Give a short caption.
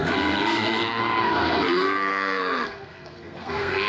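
Calves mooing in long, drawn-out calls that swell and fall in pitch, one after another.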